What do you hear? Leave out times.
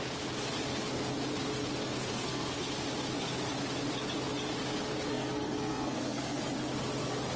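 Case 2166 combine harvester running steadily while harvesting corn: a constant machine drone and hiss.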